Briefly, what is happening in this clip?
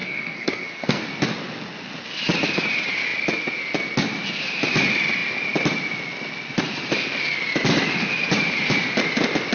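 Fireworks display: a rapid string of bangs and crackling shell bursts.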